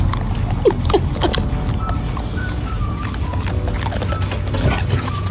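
A dog chewing duck jerky from a paper plate: scattered crunches and clicks of the teeth, with a few sharper ones about half a second in.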